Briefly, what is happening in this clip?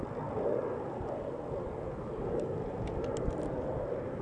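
BAC Strikemaster jets' Viper turbojet engines heard in flight during a display: a continuous rushing jet noise that swells and eases as the aircraft manoeuvre overhead.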